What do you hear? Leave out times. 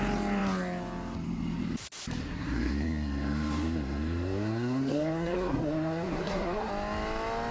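Motorcycle engine under way: the pitch sinks.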